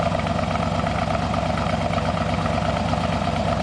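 A 1968 Corvette's 1972 LT-1 350 small-block V8 idling steadily through its side exhaust pipes, with an even pulse.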